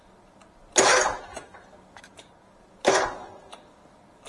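Newly fitted electric starter motor on a Bobcat zero-turn mower engine cranking in two short bursts about two seconds apart as the key is turned: the starter now engages and spins, curing the no-start in which the old starter, its brush-holder plastic crumbling, left only the solenoid clicking.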